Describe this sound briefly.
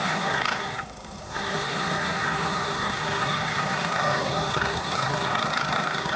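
Ridgid scroll saw running, its motor and reciprocating blade giving a steady hum.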